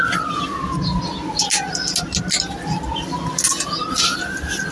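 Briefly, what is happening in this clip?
Sharp clicks and snaps of dry amaltas (Cassia fistula) pods being cracked and picked apart by hand, with bits dropping into a steel bowl. Behind them, a faint siren wails slowly up and down.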